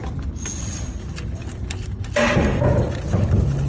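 Small clicks and scraping of metal parts as a timing chain tensioner is worked into place on a GM 3.6 L V6, with a louder scrape about two and a half seconds in.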